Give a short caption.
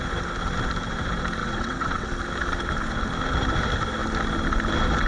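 Mountain bike riding down a rough, stony singletrack, heard from a bike-mounted camera: wind buffeting the microphone over the rumble of tyres on rock, with frequent knocks and rattles from the bike.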